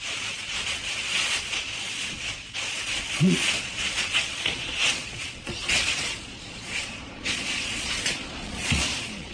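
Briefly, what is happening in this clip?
An owl pouncing on and dragging a bag across a wooden floor: irregular rustling and scrabbling with knocks and thumps.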